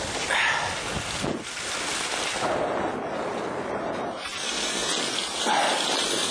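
Wind buffeting the microphone with a low rumble and a couple of short louder gusts. About four and a half seconds in the rumble drops away, leaving a steady hiss.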